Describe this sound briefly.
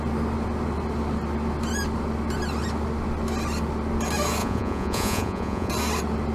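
A ratcheting service wrench is worked on a condensing unit's refrigerant service valve over a steady running hum.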